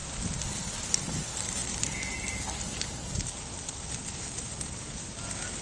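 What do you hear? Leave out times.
Low ground fire crackling as it burns through dry forest leaf litter: a steady hiss scattered with many sharp pops.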